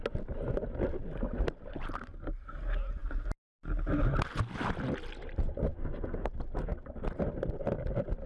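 Water rushing and gurgling around a pole-mounted camera moving through the sea, with frequent knocks and rattles of the pole. The sound cuts out briefly about three and a half seconds in.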